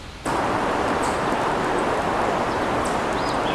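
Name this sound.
wind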